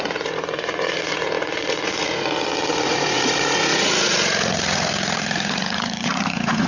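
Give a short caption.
Saito FG-57T petrol boxer-twin four-stroke engine and 22x10 propeller on a 50cc-size radio-controlled Corsair in flight, its note sweeping up and down in pitch as the plane passes.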